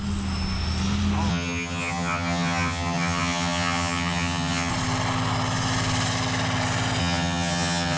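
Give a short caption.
Kirovets articulated tractor's turbocharged diesel engine pulling a sled at full throttle.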